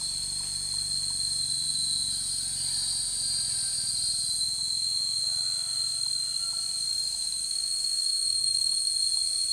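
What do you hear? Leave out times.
Steady, high-pitched drone of a chorus of insects, unbroken throughout.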